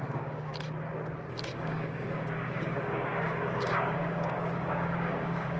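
Four Spitfires flying over in formation, their piston V12 engines a steady propeller drone.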